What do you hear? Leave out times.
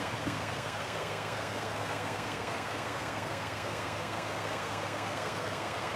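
River water running steadily over a shallow, broken riffle, an even rushing noise.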